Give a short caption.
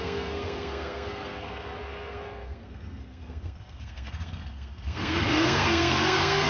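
Drag race cars launching and accelerating hard down the strip, their engines revving and rising in pitch.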